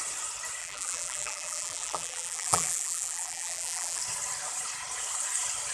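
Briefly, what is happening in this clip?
Flour-coated chicken feet deep-frying in a stainless steel pot of hot oil: a steady sizzling hiss, with sharp knocks and pops scattered through it as the pieces are stirred with a wooden spatula and chopsticks.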